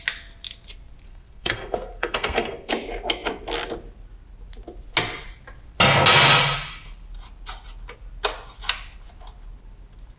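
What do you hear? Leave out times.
Scattered small metallic clicks, clinks and taps of bolts and a hand tool as a motorcycle slip-on silencer is screwed onto its mounting bracket, with a few louder knocks.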